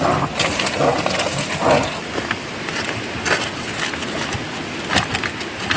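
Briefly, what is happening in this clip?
Rustling and scraping of leaves, soil and rock as a hand works into a rock crevice, with irregular sharp clicks and knocks scattered through.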